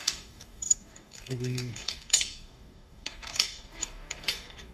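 Steel bearing-cap bolts clinking against each other and the engine block as they are handled and set into the main bearing caps: a series of sharp metallic clicks at irregular intervals, the loudest about halfway through.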